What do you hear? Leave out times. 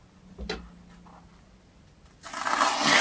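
Sharp Damascus-steel chef knife slicing through paper and paper towel: about a dozen short cutting and tearing swishes with pauses between them.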